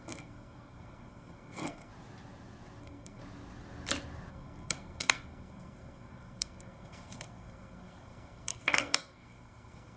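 A small metal hand tool nicking and scraping the edge of a thin wax feather on a wooden cutting board as imperfections are cut into it. Scattered short clicks and scrapes, with the loudest cluster of several near the end, over a low steady hum.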